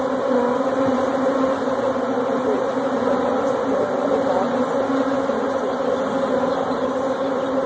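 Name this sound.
honeybees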